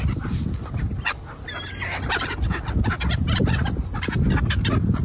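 Black-headed gulls calling as they wheel close overhead, with short harsh cries and a falling call near the end, over a low rumble of wind on the microphone.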